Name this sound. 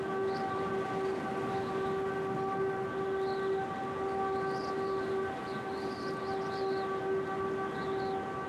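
drone tone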